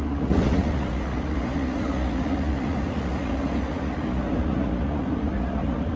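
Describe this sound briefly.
Interior running sound of a JR East 209 series 1000-subseries electric train: the steady whine tones of its Mitsubishi GTO-thyristor VVVF inverter and traction motors over the rumble of the wheels on the rails, heard from inside the passenger car.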